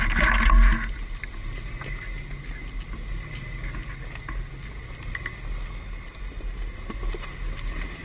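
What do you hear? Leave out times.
An off-road 4x4 truck crawling over a rocky trail.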